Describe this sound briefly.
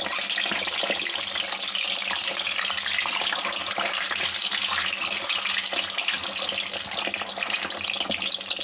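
Hard-boiled eggs frying in hot oil in a kadai.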